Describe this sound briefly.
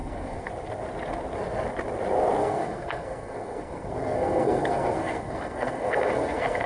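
Bicycle being ridden along a path: tyres rolling with small rattles and ticks from the bike, and wind on the microphone.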